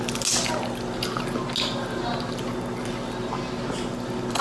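Cooked crab shell cracked and picked apart by hand: one sharp crack about half a second in, and a softer one over a second later.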